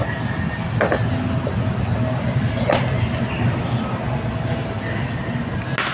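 Clear plastic tool case being unlatched and opened: four sharp plastic clicks, spaced one to three seconds apart, over a steady background hiss.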